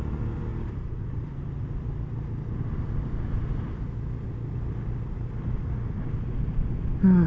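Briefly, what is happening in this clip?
Suzuki SV650S motorcycle on the move: its V-twin engine running steadily, mixed with wind noise on a helmet-mounted microphone.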